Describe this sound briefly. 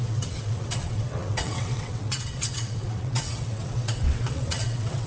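Metal spatulas scraping and clacking on a teppanyaki steel griddle as fried rice is turned and chopped, in irregular strokes over the sizzle of frying. A steady low hum runs underneath.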